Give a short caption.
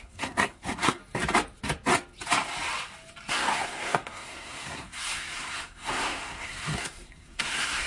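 Flat steel trowel scraping and smoothing wet cement across the floor of a basin, stroke after stroke.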